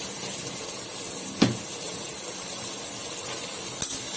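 Steady hiss of a pot of prawn masala simmering. A steel spoon knocks sharply against the pot about one and a half seconds in, and clinks more lightly again near the end.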